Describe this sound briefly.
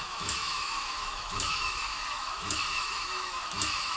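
Vacuum-cleaner motor of a home-built motor-generator rig running steadily with a high whine.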